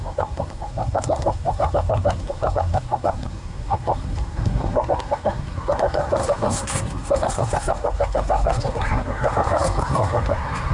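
Baby skinny pigs (hairless guinea pigs) squeaking in quick runs of short chirps, several a second, over and over. Near the end there is a rustling noise, like hay or shavings being stirred.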